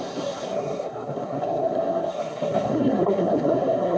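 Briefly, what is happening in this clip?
Underwater sound of a scuba diver breathing through a regulator.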